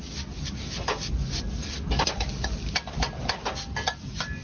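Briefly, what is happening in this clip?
Metal ladle knocking and scraping against a wok while fried rice is tossed and stirred: an irregular run of sharp clanks and scrapes over a steady low rumble.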